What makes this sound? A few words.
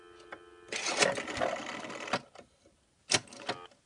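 rotary telephone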